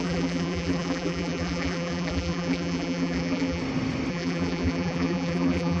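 JCB tracked excavator's diesel engine running steadily under load as it drives its tracks and hydraulics, with a low steady hum that comes in about halfway through.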